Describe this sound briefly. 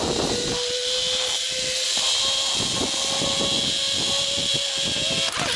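Zipline trolley running along a steel cable.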